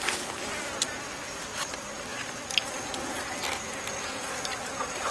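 Insects buzzing steadily, with a thin high steady tone and a few faint scattered clicks.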